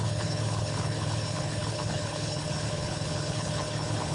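Electric hand mixer running steadily at high speed, whipping chilled heavy cream in a bowl, with a few faint ticks.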